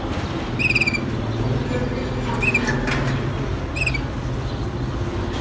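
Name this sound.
canary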